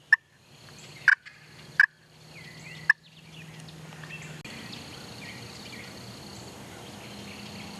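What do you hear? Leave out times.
Wild turkeys calling.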